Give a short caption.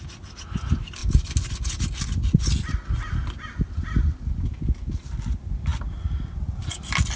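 Plastic scraper scraping old gasket material off a rear differential housing's metal cover flange.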